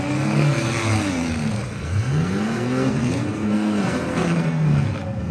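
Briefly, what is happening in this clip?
Engines of several demolition derby mini trucks and SUVs revving hard, again and again, each rev rising and falling in pitch, with more than one engine heard at once.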